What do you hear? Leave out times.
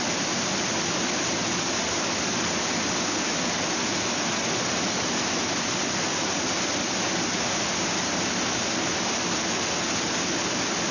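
Steady, loud rush of flowing water, a waterfall or fast stream, unchanging throughout.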